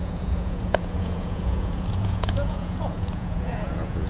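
The One Chip Challenge package being torn open and handled: three short, sharp crackles about a second apart over a steady low hum.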